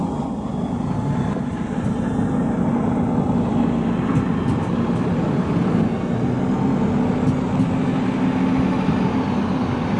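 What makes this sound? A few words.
diesel railcar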